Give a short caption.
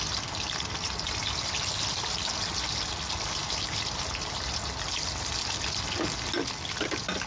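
Sliced potatoes sizzling as they fry in hot oil in a wok, with more slices dropped in by hand.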